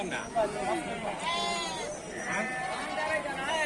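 Sheep in a crowded flock bleating several times, with one long bleat about halfway through.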